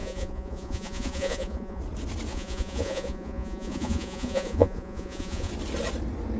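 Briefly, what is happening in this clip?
Kitchen knife slicing cooked pork neck on a wooden cutting board.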